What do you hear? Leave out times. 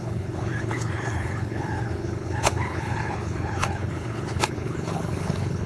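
A steady low hum runs throughout, with a few sharp clicks and faint short higher calls in the background.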